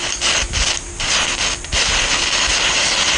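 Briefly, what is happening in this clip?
Indoor table firework ("Bursts") going off: sharp crackles that come faster as the fuse burns down.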